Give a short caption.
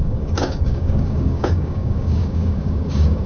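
Tram running along street track, heard from the cab.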